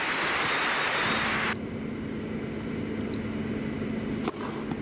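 Crowd applauding on a tennis court, stopping abruptly about one and a half seconds in. After that comes a quieter stretch over a low steady hum, with a single sharp strike of racket on ball near the end.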